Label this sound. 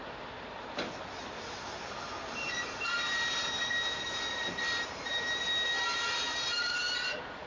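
metal squeal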